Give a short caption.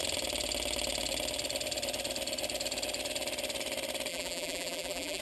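LEGO pneumatic single-cylinder engine running on compressed air from a blow gun.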